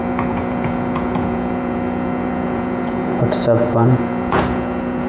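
Steady electrical mains hum on the recording, with a few faint keyboard taps as a file name is typed and one sharp click about four and a half seconds in.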